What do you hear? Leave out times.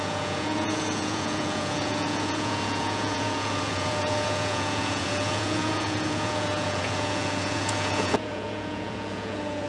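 Caterpillar M316D wheeled excavator's diesel engine running steadily under working load as it swings and loads a dump truck, with a steady drone and several held tones that shift slightly in pitch.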